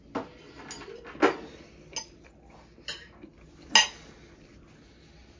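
Cutlery clinking against plates while eating pasta: about half a dozen short, separate clinks, the sharpest about three and a half seconds in.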